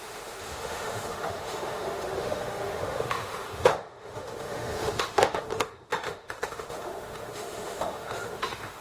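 Skateboard wheels rolling over stone paving, then a series of sharp wooden clacks as the board is popped, flipped and lands on the ground during tricks.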